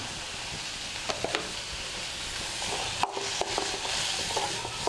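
Mint leaves, shallots and grated coconut sizzling in oil in a metal pan while a metal ladle stirs them, knocking against the pan a few times and scraping it in the second half.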